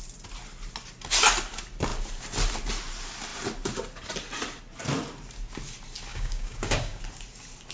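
Packing tape being ripped off cardboard boxes in several short tearing strokes, with the rustle and knock of cardboard boxes being handled.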